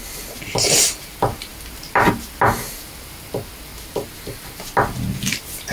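Crayon drawing on paper at a table: faint scribbling with a handful of sharp taps and knocks on the tabletop. The loudest are two knocks close together about one and a half seconds in.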